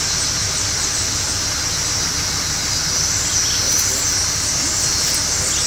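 Steady, high-pitched chorus of insects buzzing, with a low rumble underneath.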